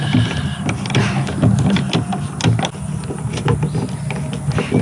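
Power drill driving screws to mount a keyless RV lock handle on a cargo door: a steady motor whir with scattered sharp clicks.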